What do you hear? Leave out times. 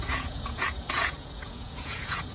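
Steel tuckpointing trowel scraping fresh mortar off a hawk board and packing it into brick joints, heard as a series of short, irregular scrapes.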